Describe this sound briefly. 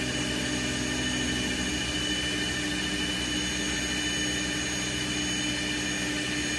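CNC pool cue wood lathe running, its twin cutter spindles machining a wooden cue blank: a steady high whine over dense cutting noise.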